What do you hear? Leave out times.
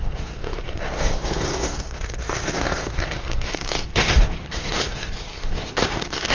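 Plastic wrapping and clothes crinkling and rustling as they are handled, in irregular bursts with a few light knocks.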